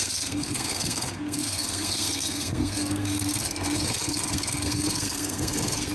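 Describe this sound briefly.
Wood lathe running with a steady hum while a carbide-tipped turning tool cuts a spinning wood blank, giving a scraping cutting noise.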